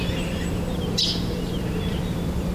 Sound effects > Animals
Subject : Recording birds in front of my residency. Focusing on a small one about 10m away, he's the loudest peaks in the recording. Date YMD : 2025 July 02 06h15 Location : Albi 81000 Tarn Occitanie France. Sennheiser MKE600 with stock windcover P48, no filter. Weather : Small wind/breeze of air, grey sky 22° 84% humidity. Processing : Trimmed in Audacity. Notes : Tips : With the handheld nature of it all. You may want to add a HPF even if only 30-40hz.
Sennheiser, 81000, Single-mic-mono, France, Shotgun-mic, Shotgun-microphone, MKE600, July, Tarn, MKE-600, Hypercardioid, Tascam, morning, Occitanie, Albi, Bird, FR-AV2, City